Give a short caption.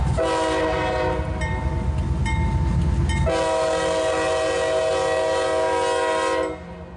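A GE AC6000CW freight locomotive's multi-chime air horn sounding three loud blasts.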